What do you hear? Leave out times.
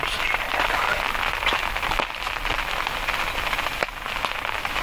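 Steady rain, with many separate drops ticking sharply on a surface close by.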